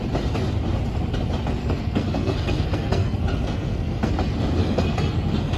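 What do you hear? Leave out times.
Double-stack intermodal freight train cars rolling past: a steady rumble of steel wheels on the rails.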